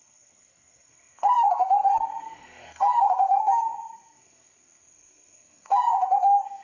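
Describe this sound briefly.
Zebra dove (perkutut) cooing.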